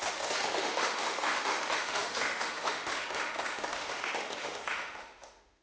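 Audience applauding, a dense patter of many hands clapping that fades out near the end.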